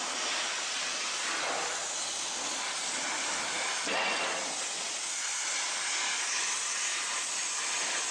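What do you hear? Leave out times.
Positive-and-negative twist barbed wire machine running: a continuous mechanical noise with a hiss from its twisting and barb-winding mechanism.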